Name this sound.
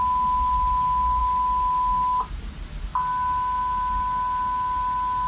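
test tone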